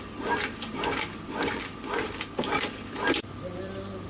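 Panasonic SD-ZX2522 bread maker kneading a ball of panettone dough with fruit and butter: uneven knocks about twice a second as the paddle turns the dough against the pan. The knocks cut off suddenly near the end, leaving a faint steady hum.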